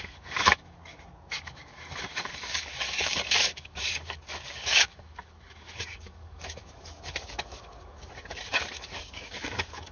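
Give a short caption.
A paper envelope being opened by hand.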